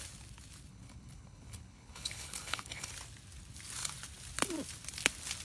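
Dry grass, reeds and net rustling and crackling as a snare net is pulled up out of overgrown vegetation. The sharp crackles come thicker and louder in the second half.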